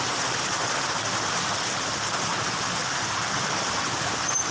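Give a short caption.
Road traffic driving through floodwater on a city street: a steady wash of splashing, rushing water mixed with engine and tyre noise.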